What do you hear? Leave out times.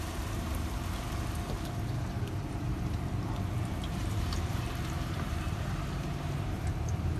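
Raw potato fries, just dropped into hot oil in a karahi, sizzling with a steady bubbling hiss.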